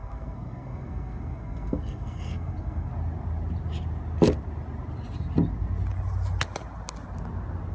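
A few sharp clicks and knocks as folding knives are picked up and handled, the loudest about halfway through, over a steady low rumble.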